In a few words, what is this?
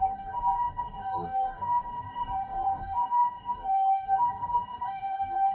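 ambulance siren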